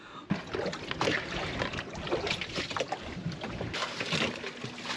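Wind gusting over the microphone and water splashing around a boat alongside, with irregular knocks and clatter. It starts about half a second in.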